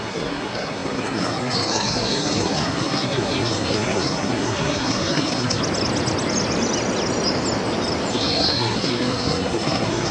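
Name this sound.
nature ambience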